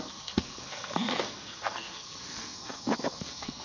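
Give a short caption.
Scattered footsteps and short handling knocks and rustles, irregularly spaced, over a steady background hiss.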